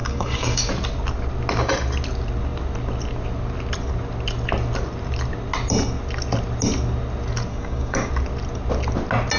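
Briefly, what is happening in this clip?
Eating sounds: a fork and spoon clinking and scraping on a plate, along with chewing. The clinks come irregularly.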